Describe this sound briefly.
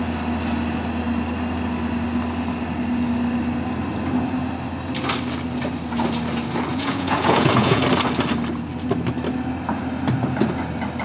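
Hyundai crawler excavator's diesel engine running steadily under load, with the bucket scraping and crunching into rock and soil a few times.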